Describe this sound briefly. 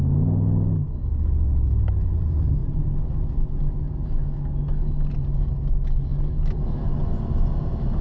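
The 1994 Camaro Z28's LT1 V8 heard from inside the cabin, running at low speed.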